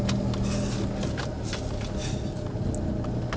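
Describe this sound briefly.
Small Daewoo Matiz hatchback's engine running at low speed as the car rolls slowly across a grassy, reed-strewn track.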